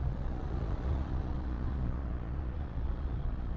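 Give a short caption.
Car driving slowly through city streets: low engine and road rumble with some wind noise.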